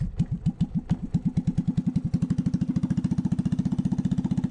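Honda ATC 110 three-wheeler's small single-cylinder four-stroke engine, pull-started, catching at once. Its firing beats quicken from slow and uneven to a steady, rapid idle within about two seconds. The engine runs on a freshly cleaned carburettor and still has an exhaust leak.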